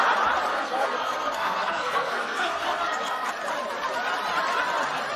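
Studio audience laughing at a punchline. The laughter is loudest at the start and slowly dies away.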